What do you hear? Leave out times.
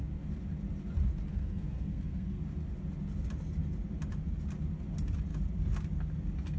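Airbus A320 cabin noise during the landing rollout: a steady low rumble from the wheels on the runway and the decelerating airframe, with scattered sharp clicks and rattles.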